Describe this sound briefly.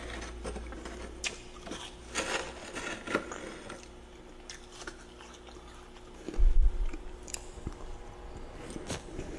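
A metal spoon scrapes and clinks against packed freezer frost, with scattered crunching and chewing as the frost is eaten, over a faint steady hum.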